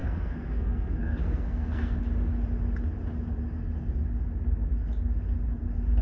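Aerial tram cabin riding up its cables: a steady low rumble with a faint constant hum, heard from inside the cabin, with a few faint ticks.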